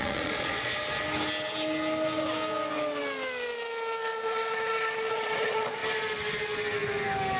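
Matra 670's 3-litre V12 racing engine at speed as the car passes close by, a high, multi-toned howl whose pitch slides down about two and a half to three and a half seconds in as it goes past and pulls away.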